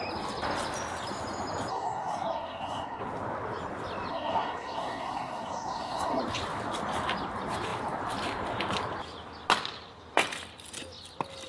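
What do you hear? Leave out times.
Hatchet splitting a small wooden block into kindling: a long series of sharp chopping strikes, some in quick succession.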